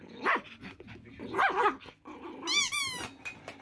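Poodle growling and giving short barks as it mouths and pushes a toy ball. About three seconds in, a quick run of warbling high squeals.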